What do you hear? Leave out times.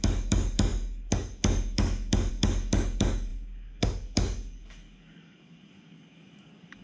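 Small hammer tapping a pin punch on a roll pin in a model engine's flywheel hub.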